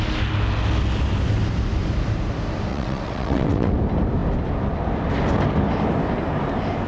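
Rolls-Royce Trent 900 jet engine, its fan destroyed in a blade-off test, making a heavy, noisy rumble that swells about halfway through.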